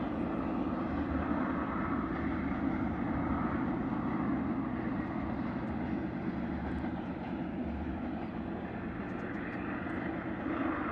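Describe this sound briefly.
TE33AC diesel locomotive engines running hard as they haul a long grain train up a steep grade, a steady drone with a low hum that slowly fades as the train pulls away.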